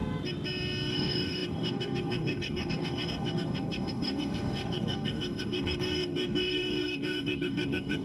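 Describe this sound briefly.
Several motorcycle horns honking together over the running engines of a motorcycle convoy.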